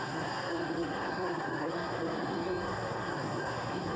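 An Airbus A330's twin jet engines running at low taxi power as the airliner turns onto the runway to line up: a steady rushing noise with a faint, even drone.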